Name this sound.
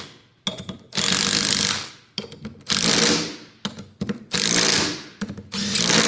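impact driver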